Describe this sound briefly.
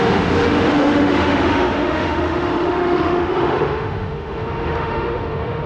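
Consolidated B-24 Liberator's four radial engines in a low flyby.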